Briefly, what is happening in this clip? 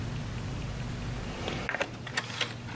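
The hinged wooden door of a model railway control panel being swung closed: a few sharp knocks and clicks.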